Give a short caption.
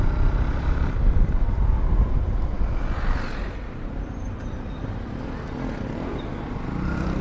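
Street traffic heard from a moving motorcycle: a steady rumble of wind and engine noise.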